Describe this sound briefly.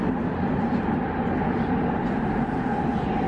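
Škoda Varsovia metro train running at steady speed in the tunnel, heard inside the car: an even rumble of wheels on rails with a constant hum and faint ticks.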